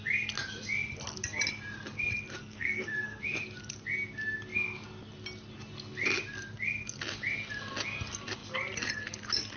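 Metal fork clinking against a plate as noodles are picked up, with sharp clicks right at the start and twice near the end. Behind it a high whistled two-note call repeats about twice a second and stops shortly before the end.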